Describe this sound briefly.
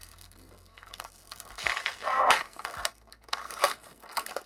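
Clear plastic toy packaging crinkling and crackling as an action figure is worked out of its plastic tray and wrapping bag by hand.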